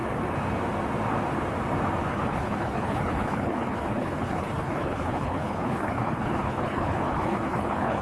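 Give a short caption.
Calm harbour ambience made mostly of a steady low rumble of distant city traffic, with a faint steady hum underneath.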